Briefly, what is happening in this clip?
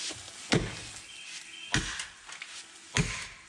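The back (poll) of an axe is driving a felling wedge into the back cut of a dead standing tree, to tip it over.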